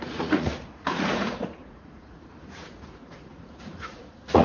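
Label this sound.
dryer water container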